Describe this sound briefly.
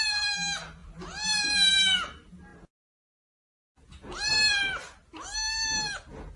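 Domestic cat meowing: four long, high meows in two pairs, with a short silence between the pairs. Each meow holds its pitch.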